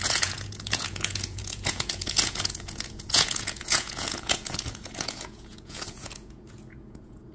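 Trading card pack wrapper from a 2022 Topps Gallery box being torn open and crinkled by hand: a dense run of crinkling and tearing crackles that stops near the end.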